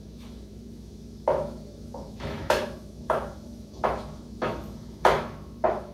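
Wooden spoon knocking and scraping against a frying pan while stirring onions in melted butter: a string of short knocks, roughly one every half second to second, starting about one and a half seconds in.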